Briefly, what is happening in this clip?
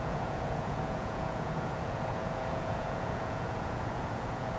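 Steady low background noise with a faint continuous hum and low rumble, and no distinct sound events.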